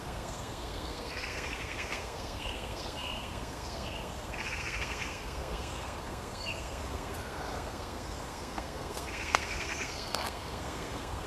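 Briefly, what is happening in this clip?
Outdoor ambience.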